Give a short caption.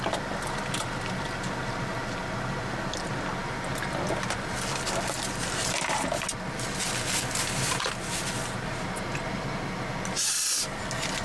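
Steady low hum of a parked car running at idle, heard from inside the cabin.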